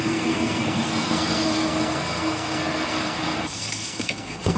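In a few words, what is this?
car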